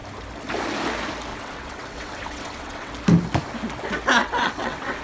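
Swimming-pool water sloshing and splashing as people move through it, with a sharp thump about three seconds in and a quick run of splashes about a second later.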